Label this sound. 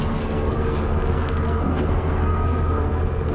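motorboat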